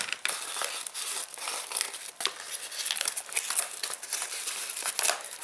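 Crinkling and crackling of a yellow padded mailer envelope being cut open and pulled apart by hand, a dense run of irregular crackles.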